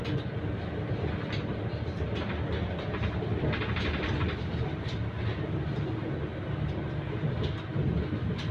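Isuzu LV423R city bus under way, heard inside the cabin: a steady low engine drone with road noise. Frequent short rattles and clicks from the bus body and fittings run over it.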